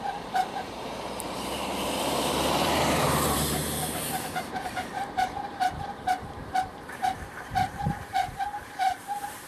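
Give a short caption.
A vehicle passes.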